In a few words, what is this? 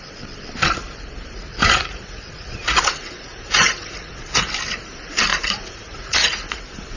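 chopping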